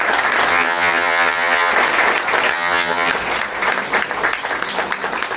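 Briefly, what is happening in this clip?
Audience applauding.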